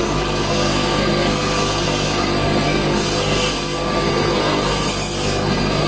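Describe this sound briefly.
Electric bench grinder running with a steady hum while a tempered steel plane-blade strip is ground on the wheel, the grinding coming and going in short passes.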